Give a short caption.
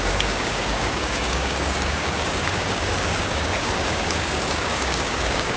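Steady rain-like hiss with faint scattered crackles, unchanging, with no speech.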